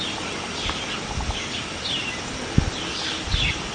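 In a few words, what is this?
running tap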